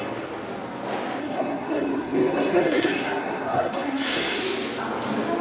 At the Leuven Refugehof inside a small Pavillion - the sound of a sound installation by Rie Nakajima entitled "touching here and hearing it" - part of the sound art festival Hear/ Here in Leuven (B). The sound of small motor driven objecs and visitors.
international sound scapes & art sounds collecion
Vlaams-Brabant, Vlaanderen, België / Belgique / Belgien, 23 April, 16:20